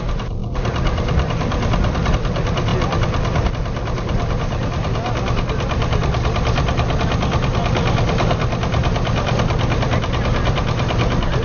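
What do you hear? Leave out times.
Old wooden threshing machine running under load as sheaves are fed into it, driven by a flat belt from a vintage tractor's engine: a steady mechanical din over a low hum with a fast, even engine beat.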